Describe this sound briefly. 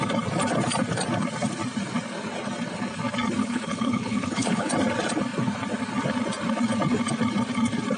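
Motorcycle engine running on the move.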